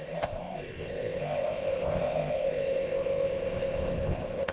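FPV quadcopter's brushless DNT motors whining with the throttle. The pitch wavers up and down for about two seconds, holds a steady high whine until about four seconds in, then drops, with a few sharp ticks along the way.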